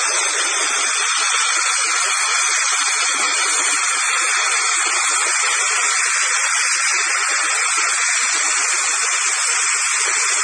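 Dental air-polishing (Airflow) handpiece spraying a continuous jet of air, water and baking-soda powder onto the teeth to blast off stains: a steady hiss.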